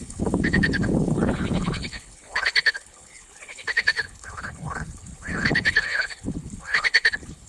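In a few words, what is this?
frog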